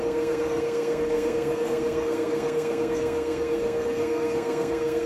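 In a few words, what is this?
lathe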